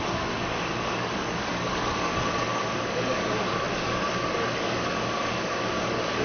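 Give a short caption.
Steady hum and hiss of room noise with a faint, high, steady tone and no distinct events.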